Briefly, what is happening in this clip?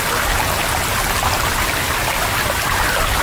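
Steady rushing of flowing water from a stream, with a few brief faint knocks.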